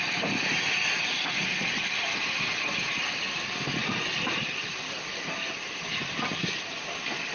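Steady hiss of steam from a Southern Railway U class 2-6-0 steam locomotive, heard close up at the wheels, with scattered short metallic knocks and clanks from the locomotive.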